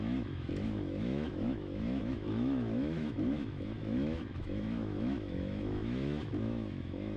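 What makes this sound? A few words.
motorcycle engine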